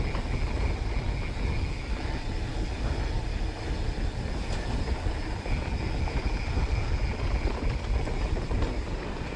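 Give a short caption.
Mountain bike riding down a dirt trail at speed: a steady, loud rush of wind on the microphone mixed with tyre noise and the rattle of the bike over rough ground.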